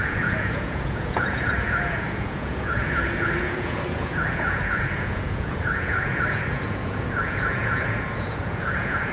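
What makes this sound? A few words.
crossing bell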